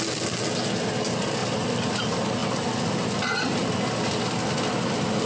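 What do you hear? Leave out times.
Salted fish sizzling steadily in hot oil in a wok, with a few short scrapes and clinks of a metal spatula against the pan and plate as the fried pieces are lifted out.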